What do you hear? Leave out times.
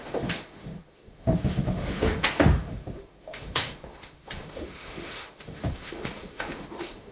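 Large black dog moving about on a hardwood floor.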